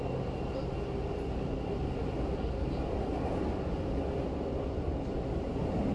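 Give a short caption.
Tokyu 8500 series subway train running through a tunnel, heard from inside the car: a steady, loud rumble of wheels on rails and running gear.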